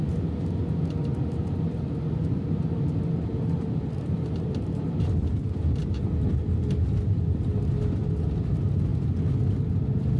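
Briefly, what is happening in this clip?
Airbus A319 cabin noise during landing: a steady, loud rumble of the engines and airflow, with a faint hum that slowly drops in pitch.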